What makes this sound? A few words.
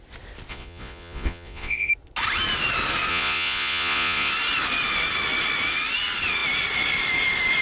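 ice auger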